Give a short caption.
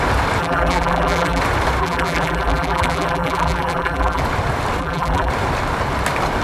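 Steady rain noise over a low background rumble, with a few faint small clicks from wiring being handled in the engine bay.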